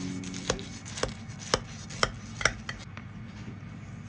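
Knife cutting through the baked puff-pastry top crust of a chicken pot pie: a run of crispy, crunchy crackles about twice a second, fading after about three seconds.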